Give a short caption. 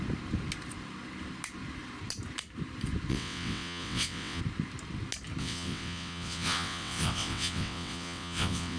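Handling noise from an opened PAT tester: scattered sharp clicks and light taps of plastic casing, circuit board and wiring being moved about.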